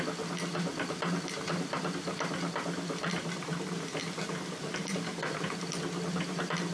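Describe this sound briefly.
Spinning wheel being treadled.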